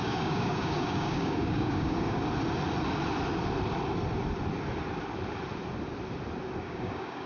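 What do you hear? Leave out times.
Boeing 737-500's twin CFM56-3 turbofan engines running at taxi power, a steady jet whine over a broad rush.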